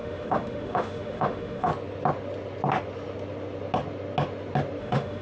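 9-volt batteries dropped again and again from a few centimetres onto a workbench, a sharp knock each time they land, about two a second. It is the drop test for remaining charge: a full battery lands dead, while a spent one bounces.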